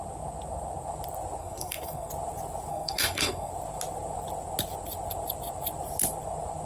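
Sharp plastic clicks of makeup pen caps and applicator wands being pulled out and handled, a few scattered clicks with the loudest a quick double click about three seconds in and another near the end, over a faint steady hiss.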